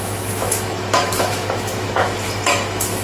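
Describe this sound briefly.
Wooden spoon stirring butter into water in a small stainless-steel saucepan, knocking against the side of the pan a few times. A steady low hum runs underneath.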